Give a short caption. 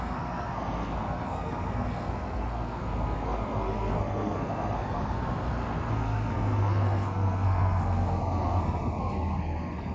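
City street traffic.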